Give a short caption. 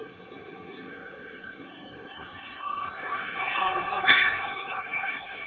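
Small electric motor and propeller of a radio-controlled foam glider whining.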